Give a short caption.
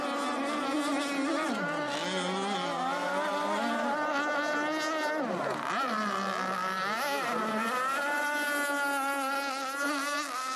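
Radio-controlled racing boat's engine running flat out across the water, a high, continuous note whose pitch keeps rising and falling as the boat speeds up, turns and passes.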